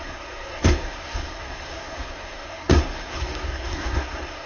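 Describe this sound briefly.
White muller rubbed in circles over yellow powder on a glass slab: a low gritty rubbing.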